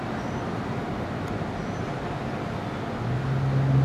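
Steady hum of city traffic heard from high up, with a low steady drone from a vehicle rising over it about three seconds in for about a second.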